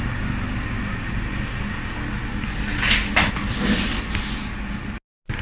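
Glass sliding shower door moving along its metal track, a few short scrapes about two and a half to four seconds in, over a steady low hum. The sound cuts out for a moment near the end.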